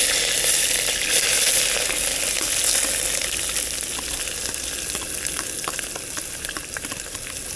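Food frying in hot oil in a pan: a loud sizzle that slowly settles into a quieter, steady frying hiss, with scattered small pops and crackles.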